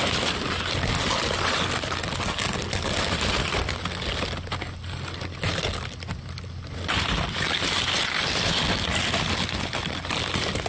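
Napa cabbage leaves rustling and crinkling as fingers turn and handle them close to the microphone, with a couple of short lulls about halfway through.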